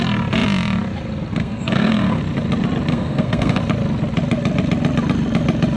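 A 125 cc trailbike drag-racing engine, bored to 57 mm, running steadily with a fast, even rattle of firing pulses.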